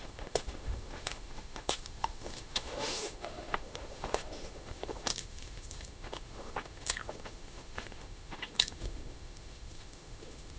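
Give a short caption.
A person eating close to the microphone: chewing and biting, with irregular sharp crunchy clicks throughout and a few louder bites.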